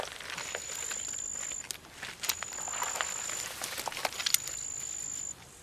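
An insect calling: a high, steady buzz lasting about a second, repeated roughly every two seconds, over a rustling hiss with scattered light clicks.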